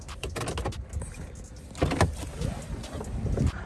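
Someone getting out of a car: clicks and knocks of the door latch and door being handled, the loudest about two seconds in, then a run of low thumps like footsteps on dry ground.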